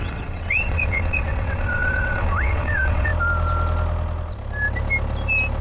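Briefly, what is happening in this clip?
Tractor engine running with a steady low drone, with high chirping whistles over it.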